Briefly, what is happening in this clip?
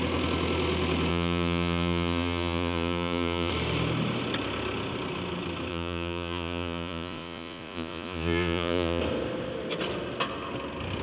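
Powertrac tractor's diesel engine running steadily under hydraulic load while the tipping trolley's body is raised.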